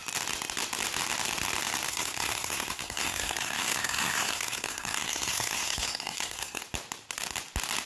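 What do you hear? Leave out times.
Ground fountain firework spraying sparks: a steady loud hiss with many sharp pops.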